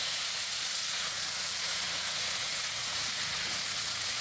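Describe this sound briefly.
Parboiled broccoli, cauliflower and carrot frying in hot oil in a non-stick wok, a steady sizzle while a wooden spatula stirs them through the chicken and onion.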